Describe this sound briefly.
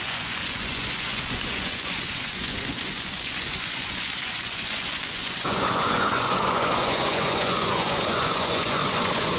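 Large brushwood bonfire burning.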